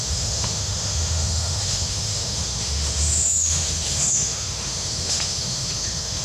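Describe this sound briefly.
Forest background: a steady high hiss and a low rumble that comes and goes.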